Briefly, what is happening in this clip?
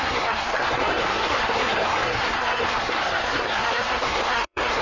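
Steady rushing water, like a stream or a spillover falling into a pool.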